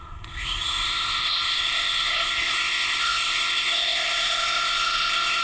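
Handheld electric router spinning up over the first couple of seconds, then running steadily with a high whine as it cuts the Tuttle box cavity into a surfboard.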